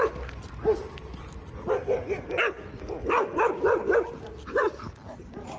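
A dog yapping in short, high barks, some single and some in quick runs of three or four.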